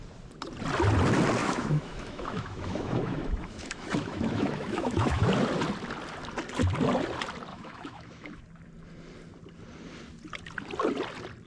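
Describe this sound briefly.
Kayak paddle strokes swishing and splashing in calm water.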